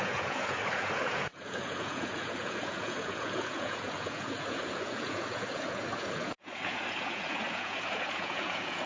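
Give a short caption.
Rocky mountain stream rushing and splashing over stones, a steady loud rush of water.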